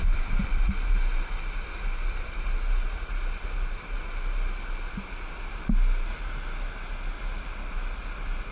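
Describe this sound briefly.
Small waterfall rushing steadily over rock into a pool.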